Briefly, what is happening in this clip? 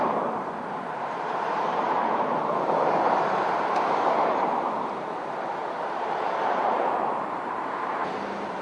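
Road traffic.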